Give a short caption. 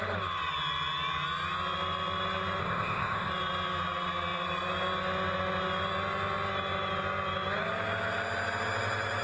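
Quadcopter drone's electric motors and propellers whining steadily, picked up by the camera mounted on the drone. The pitch shifts with throttle as it lifts off and climbs, stepping up or down a couple of times.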